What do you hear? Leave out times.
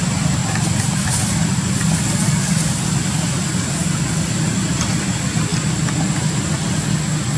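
A steady low rumble like an engine idling, unchanging throughout, with a thin, steady high-pitched whine above it.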